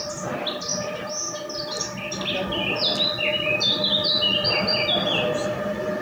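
A songbird singing faintly, a continuous run of quick, high chirps and trills, over a faint steady hum.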